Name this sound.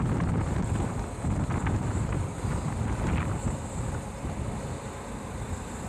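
rumble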